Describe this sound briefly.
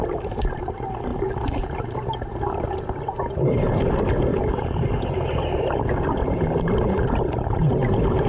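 Underwater sound of a diver breathing through an air regulator.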